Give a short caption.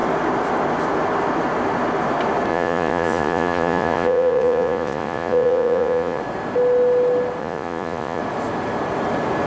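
Steady cabin noise of an Airbus A320 during descent: the rush of air and the hum of its CFM56-5A1 engines, heard from a window seat over the wing.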